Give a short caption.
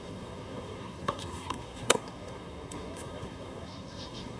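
Tennis balls struck by rackets and bouncing during rallies.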